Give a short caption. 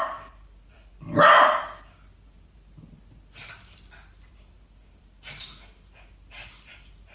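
Small dog barking at another dog in play.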